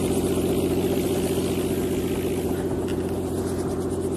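Helicopter running on the ground, a steady engine drone with a fast, regular pulsing beat.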